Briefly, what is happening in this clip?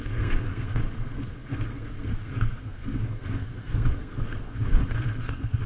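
Wind buffeting and handling rumble on a handheld GoPro Hero 3 jostled by a horse's walk.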